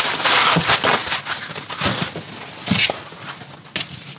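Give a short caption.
Small objects being handled on a workbench.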